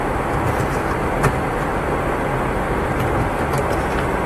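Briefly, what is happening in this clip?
Computer keyboard being typed on, a few faint, scattered key clicks.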